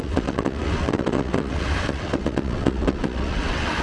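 Fireworks display: a rapid, dense succession of bangs and crackles from bursting shells, several per second, over a continuous low rumble.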